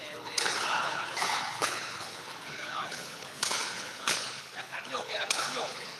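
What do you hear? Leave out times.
Pickleball paddles hitting a hard plastic ball during a doubles rally: sharp pops at irregular intervals, some close together in quick exchanges. Voices of players and people nearby talk throughout.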